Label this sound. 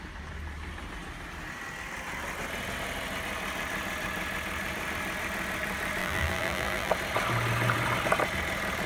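car engine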